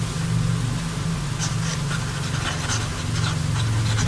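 Pen writing on paper: faint, short scratching strokes, over a low steady hum.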